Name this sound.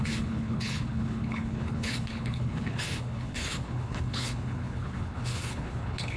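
spray can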